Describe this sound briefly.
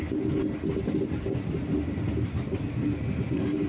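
Garib Rath express train on the move.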